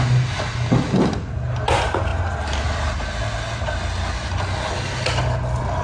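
Remote-control toy car's small electric motor and gearbox whirring steadily as it drives, with two sharp clicks, the louder about two seconds in and another about five seconds in.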